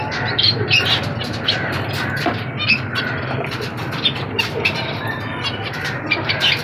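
Small aviary finches chirping: many short, high calls scattered throughout, over a low steady hum.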